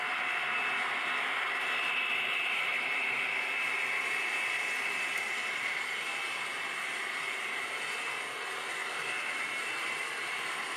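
HO-scale model freight train running past on the track: a steady whirring of metal wheels on rail and locomotive motors with a high whine, swelling a little about two and a half seconds in.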